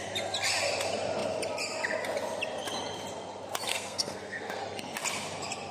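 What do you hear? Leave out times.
Badminton rackets striking a shuttlecock during a doubles rally, short sharp hits at irregular intervals, ringing in a large echoing sports hall.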